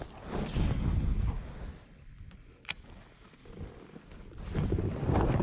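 Wind and water noise around a kayak, swelling loudly twice, with one sharp click about three seconds in.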